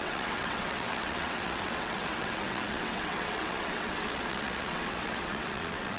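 Steady, loud drone of a tugboat's diesel engines under way, with a constant rushing noise over it and a low hum that holds one pitch.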